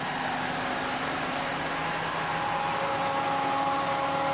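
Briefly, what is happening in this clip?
Steady mechanical hum of street traffic and machinery.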